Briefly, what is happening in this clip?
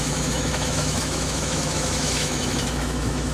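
An inshore fishing boat's engine and net hauler running at a steady drone while a gill net is hauled aboard, with a hiss above it that comes and goes.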